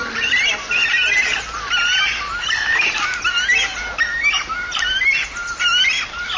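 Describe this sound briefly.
Cormorant chicks begging at the nest: a dense, continuous run of short, high, overlapping chirping calls.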